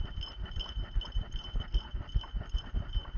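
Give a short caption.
Quick, uneven thudding of a running dog's strides, heard through a camera harnessed to its back, over a steady high-pitched whine.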